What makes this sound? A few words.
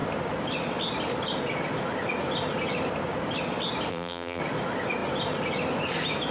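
birds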